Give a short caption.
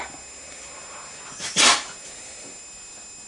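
A dog squirming on its back on a leather sofa.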